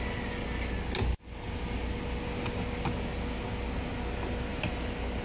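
Steady low hum of the engine idling, heard from inside the car, with light plastic clicks and knocks as an OBD-II scanner plug is handled and pushed into the diagnostic port under the dash. The loudest event is a sharp click about a second in, after which the sound cuts out for a moment.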